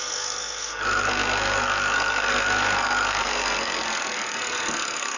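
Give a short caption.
Rexon BD150A disc sander running steadily, with a few short spells of grinding as a small metal part is pressed against the disc.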